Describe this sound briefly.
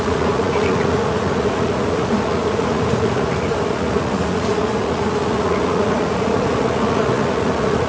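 Honey bees buzzing en masse around an open hive: a dense, steady hum of many bees at once.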